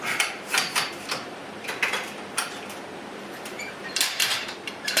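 Irregular clicks and clanks of cable fittings and a bar being handled on a BioForce home-gym cable machine, with a quick cluster of clicks near the end.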